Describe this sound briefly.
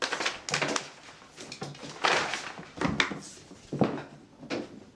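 Kittens scrabbling and pouncing in an empty bathtub: paws and claws scuffing and knocking on the tub surface.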